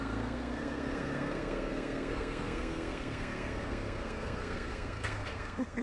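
Honda CRF300 Rally's freshly rebuilt single-cylinder engine running while the bike is ridden, its note dipping slightly in pitch partway through. A few short knocks near the end.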